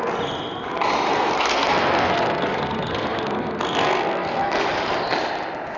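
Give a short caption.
Squash rally: a squash ball is struck by rackets and smacks off the front and side walls in a quick, uneven series of sharp hits.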